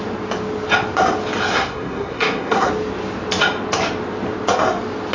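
Yellow silicone spatula stirring and scraping spiced minced chicken around a nonstick pan, in a series of quick strokes about two a second.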